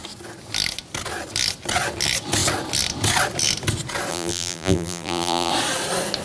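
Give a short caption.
Torque wrench with a 17 mm socket tightening wheel lug nuts to 73 ft-lb: the wrench ratchets between pulls, with sharp metallic clicks coming irregularly throughout.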